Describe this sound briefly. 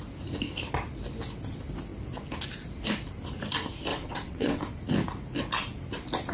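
Close-up mouth sounds of a person chewing and biting rice and broiler chicken liver and gizzard: many short clicks and crunches at an uneven pace.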